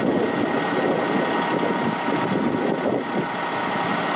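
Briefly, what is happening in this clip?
Caterpillar diesel engine of a 1997 Ford LTL9000 tri-axle dump truck idling steadily while the raised dump body is lowered.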